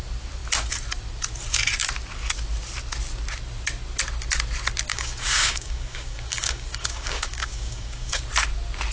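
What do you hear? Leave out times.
Irregular sharp crackles and clicks as double-sided adhesive tape tears away from an HP 14 laptop's plastic screen bezel being pried off with a metal pry tool, over a low steady hum.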